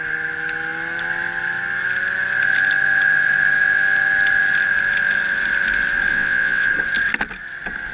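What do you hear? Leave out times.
Arctic Cat ZR500 snowmobile's two-stroke engine running under way, its pitch rising and falling with the throttle over a steady high whine.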